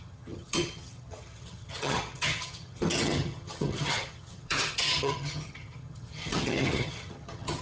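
Bar clamps being released and set down on an aluminum boat: a string of irregular clacks and metallic knocks, about a dozen over several seconds, over a steady low hum.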